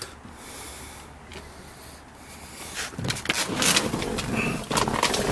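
Rustling and rubbing handling noise as someone climbs into a car's front seat with the camera. It is faint at first, then louder and scrapier from about three seconds in, with a few light knocks.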